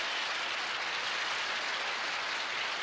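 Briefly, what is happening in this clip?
Studio audience applauding steadily, heard from an old television broadcast's soundtrack.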